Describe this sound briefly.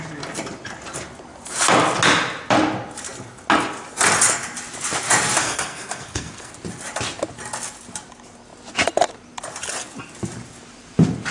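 Sharp metal clanks and knocks as a toothed steel band saw blade is handled and clamped in a joining jig, its steel clamps and levers worked by hand.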